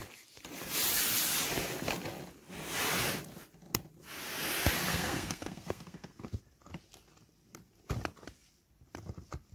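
Rustling handling noise in bursts with a few sharp clicks, from a hand working small plastic rocker switches on a car's center console.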